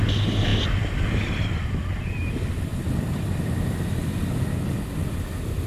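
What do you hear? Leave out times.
Motorcycle engine running under way, with wind and road noise; the engine note swells and eases with the throttle through the bends.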